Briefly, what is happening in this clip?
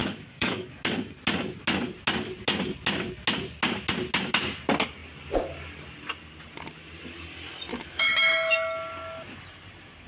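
Hammer driving nails through a wooden molding strip into a plywood boat hull panel, tacking it on.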